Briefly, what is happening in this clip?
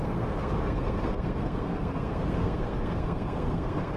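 Steady road and wind noise of a car driving along at a constant speed, heard from the moving car.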